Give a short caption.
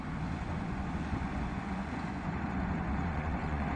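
Motor grader's diesel engine running steadily with a deep, even rumble.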